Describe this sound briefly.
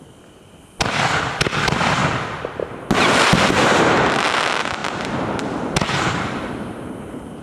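Consumer firework cake firing.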